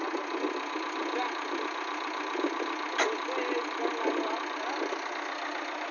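JCB 3DX backhoe loader's diesel engine idling steadily, with a single sharp click a little over two and a half seconds in.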